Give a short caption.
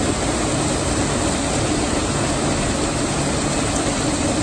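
Hot-spring water pouring over rocks and from a wooden chute into a pool, a steady rushing noise. It is louder.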